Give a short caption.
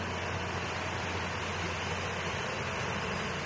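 Taiwan Railway DMU2800 diesel multiple unit running at the platform: a loud, steady drone of its diesel engines and blowers over a low hum.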